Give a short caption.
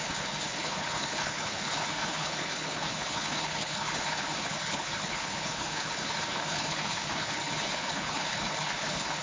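Heavy vehicle engines idling with a steady drone and indistinct voices.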